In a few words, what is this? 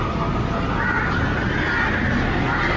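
bird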